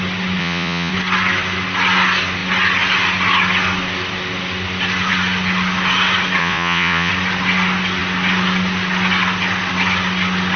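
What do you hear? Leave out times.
Cow being milked by hand.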